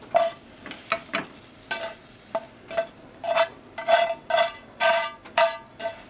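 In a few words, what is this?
frying pan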